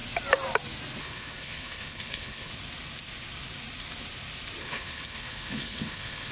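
Small dried anchovies sizzling in hot oil in a frying pan, with scattered light crackles while a wooden spatula stirs them around.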